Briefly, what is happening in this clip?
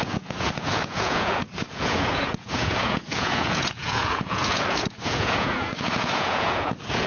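Small-arms blank fire in a mock battle.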